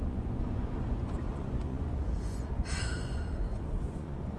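Steady road and engine rumble inside a moving car's cabin, with one short breathy vocal sound, like a gasp or laugh, about two and a half seconds in.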